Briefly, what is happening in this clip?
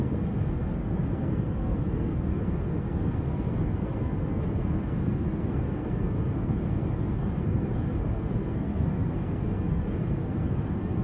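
Cabin noise of a Boeing 787-9 Dreamliner in flight: a steady, low rush of engine and airflow heard from inside at a window seat.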